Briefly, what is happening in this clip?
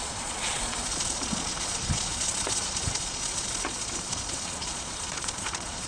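Meat sizzling on a hot griddle plate over a small box stove.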